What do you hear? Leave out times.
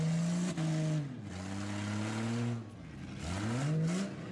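Demolition-derby pickup truck engines revving hard, the pitch climbing and dropping again and again.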